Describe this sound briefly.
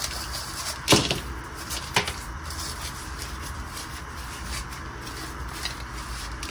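Gym chalk slabs crushed and crumbled between the hands.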